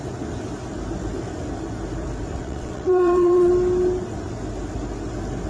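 A locomotive horn sounds one steady, single-pitched blast lasting a little over a second, about halfway through. Beneath it runs the low, steady rumble of a stationary road vehicle.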